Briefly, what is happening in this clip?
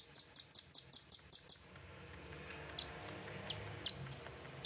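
Velvet-fronted nuthatch calling.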